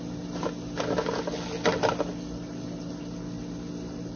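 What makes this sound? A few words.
fried bread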